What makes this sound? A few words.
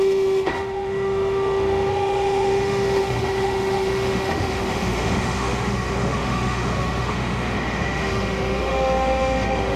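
skid steer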